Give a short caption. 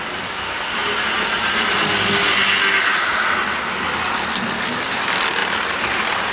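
HO scale model passenger train with a streamlined diesel locomotive running along the track, its wheels rolling on the rails.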